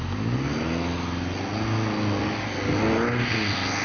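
Off-road 4x4's engine revving under load as it pulls through deep mud. Its pitch climbs steadily for about three seconds and then drops back.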